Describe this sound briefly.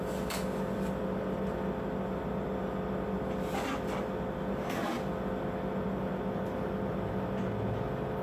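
A steady electrical hum with several constant tones. Over it come a handful of brief, scattered clicks and rustles from hands handling the printer and its blue packing tape.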